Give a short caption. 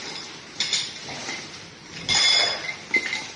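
Plastic-wrapped playard frame parts being handled: plastic packaging rustling, with scattered knocks and clinks of the frame pieces.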